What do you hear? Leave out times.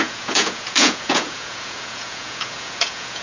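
Plastic eyeshadow palette cases being handled and set down.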